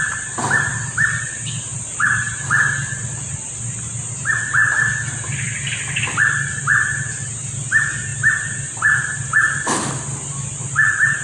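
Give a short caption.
Tropical forest ambience: a bird gives short falling calls over and over, often in quick runs of two to four, over a steady high insect drone.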